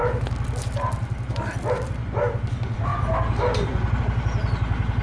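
Laika hunting dogs whining and yipping now and then, over the steady low running of an idling engine.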